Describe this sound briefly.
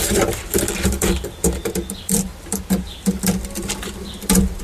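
Handling noise in a green iguana's terrarium: irregular rustling, scratching and sharp clicks as a hand reaches in among the artificial plants and wood and takes hold of the iguana.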